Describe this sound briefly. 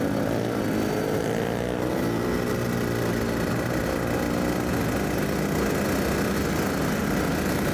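Kawasaki Ninja RR 150 two-stroke single-cylinder engine running under way, its pitch rising and falling with the throttle.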